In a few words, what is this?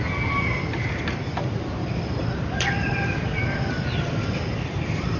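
bird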